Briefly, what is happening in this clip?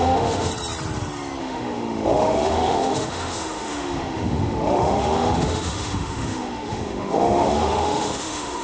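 CG420 two-stroke brush cutter cutting fodder maize.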